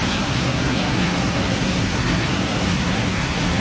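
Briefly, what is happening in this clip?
Steady drone of a jump plane's engine and propeller heard inside the cabin.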